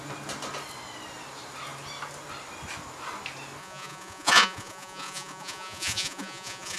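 Handling clatter of plastic printer parts and a large plastic basin on a wooden table, with one sharp knock about four seconds in. Near the end, a short splash of water as hands go into the basin.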